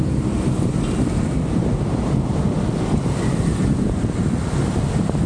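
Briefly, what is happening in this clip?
Steady low rumble of a car being driven: road and engine noise with a faint hum that wavers a little in pitch.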